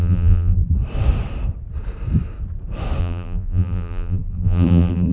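A hiker's heavy, rapid breathing from the exertion of climbing a steep granite slope, a little more than one breath a second, over a low wind rumble on the microphone.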